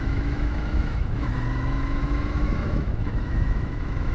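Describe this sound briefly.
Motorcycle engine running at low revs.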